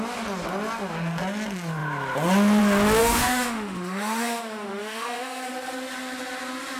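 Ford Escort hillclimb car's engine revving hard through a hairpin, the revs rising and dropping several times as the throttle is worked. It is loudest as the car passes about three seconds in, then settles to a steadier note.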